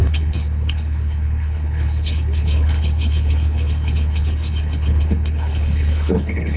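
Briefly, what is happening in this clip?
Wire brush scrubbing the metal end housing of a tractor starter motor in rapid back-and-forth strokes.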